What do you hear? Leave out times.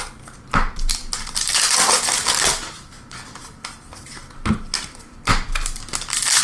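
Trading card pack wrappers tearing and crinkling as packs are opened and cards handled.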